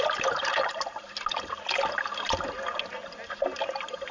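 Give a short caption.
Underwater sound of water churning and bubbling as large fish feed around bait.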